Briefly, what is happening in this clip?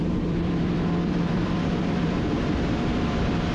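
Boat engine running steadily as the center-console boat cruises.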